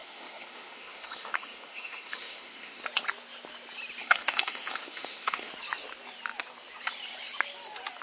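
Fish feeding at the surface on floating feed pellets: a dense, irregular scatter of small sharp pops, smacks and little splashes as they gulp pellets from the water.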